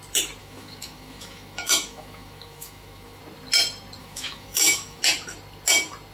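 Metal knife and fork clinking against a plate while food is cut, about six sharp clinks spaced irregularly, the loudest cluster a little past the middle.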